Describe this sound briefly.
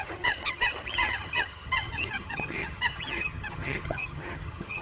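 A mixed flock of waterbirds, common coots with teal and pintail ducks, calling continuously: dense, overlapping short calls and honking notes, over a steady run of lower repeated notes.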